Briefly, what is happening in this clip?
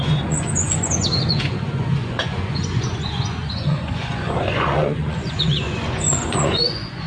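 Small birds chirping, with many short falling calls, over a low steady hum.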